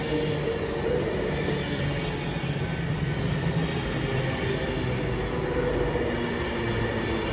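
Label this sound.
train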